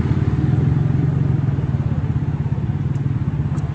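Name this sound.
vehicle engine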